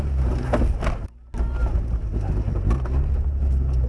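Off-road trial 4x4's engine running low and slow, heard from inside the cab, with knocks and thumps from the body and suspension working over rough ground. The sound drops out briefly a little over a second in.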